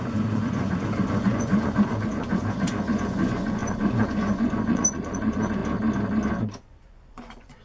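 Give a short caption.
A 100-year-old metal lathe running while boring out a spinning workpiece: a steady motor hum with a high whine that comes and goes in stretches.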